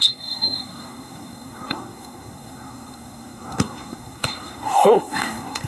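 A referee's whistle gives one short, shrill blast just after the start, signalling a penalty kick. About four seconds in comes a sharp thump as the ball is struck, followed by a man's exclaimed "Oh" and a few more sharp knocks.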